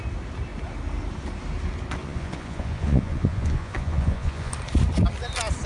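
Wind rumbling on the microphone, with a few dull thumps about two and a half seconds in and a louder cluster near the end.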